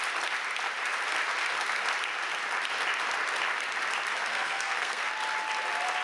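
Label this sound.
audience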